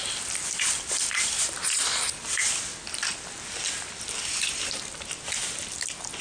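Eating sounds: fingers mixing rice with chicken gizzard curry on metal plates, along with chewing, heard as an irregular scatter of small wet clicks, squelches and crunches.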